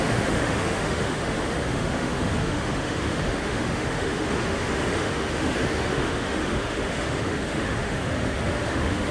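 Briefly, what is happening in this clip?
Sea surf washing and churning against the rock ledge, a steady rushing noise.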